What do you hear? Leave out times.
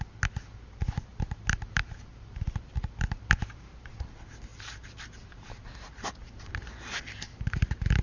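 Rapid tapping on plastic.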